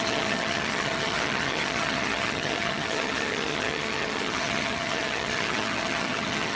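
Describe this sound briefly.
Fully automatic horizontal waste paper baler running, its hydraulic pump and motor giving a steady hum whose tones shift as the load changes.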